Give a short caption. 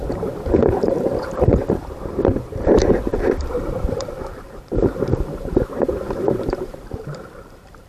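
Water sloshing and gurgling, with irregular knocks and clicks.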